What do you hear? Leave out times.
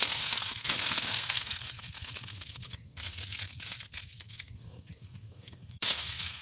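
Aluminium foil crinkling and rustling in three long bursts as it is wrapped and pressed around a glass distillation flask and condenser.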